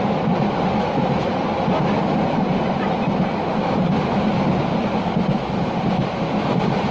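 Passenger train running at speed, heard from inside a carriage at the window: a steady rumble of wheels on the rails with irregular clattering jolts.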